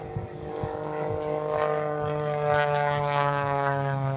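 Aerobatic airplane's engine droning steadily overhead, its pitch slowly falling as the plane passes.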